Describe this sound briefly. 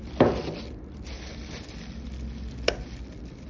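Plastic wrapping crinkling and rustling as ceiling-fan parts are handled in a cardboard box, with a scattering of sharp knocks and taps.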